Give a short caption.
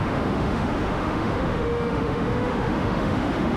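2021 Yamaha R1's crossplane inline-four through an Akrapovic full titanium exhaust at track speed, under a loud, even rush of wind noise.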